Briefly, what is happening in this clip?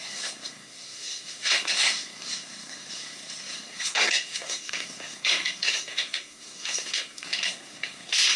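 Soft copper tubing being hand-bent around a round form, knocking and clicking against the form and the metal bench, with scraping and rubbing in between.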